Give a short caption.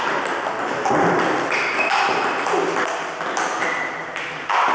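Table tennis multiball drill.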